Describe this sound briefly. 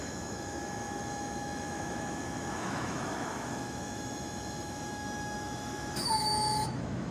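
Weightlifter truck lift's electric motor running as it lowers a dump bed.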